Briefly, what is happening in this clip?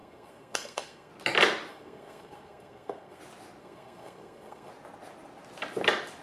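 Scissors snipping through the fabric cover of a donut-shaped cushion to free the foam inside.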